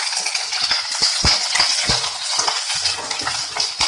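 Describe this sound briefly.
Cubed onion and green capsicum sizzling in hot oil in a kadai on high flame, stir-fried with a metal spatula that knocks and scrapes against the pan a few times.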